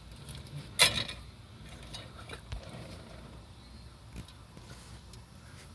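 Small handling sounds while working on the motorcycle: one sharp, hard clink a little over half a second in that rings briefly, then a few faint clicks.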